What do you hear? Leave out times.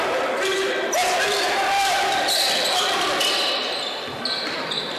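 A basketball dribbled on a hardwood gym floor during play, with players' voices and shouts carrying through the reverberant hall.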